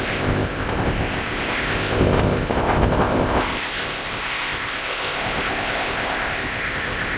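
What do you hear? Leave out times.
Wind buffeting a phone's microphone, mixed with the rush of road traffic passing on the carriageway alongside.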